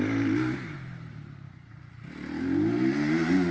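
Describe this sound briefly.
Motocross dirt bike engine revving hard and easing off again and again as it rides the track, getting louder and fading away several times as it comes near and goes past.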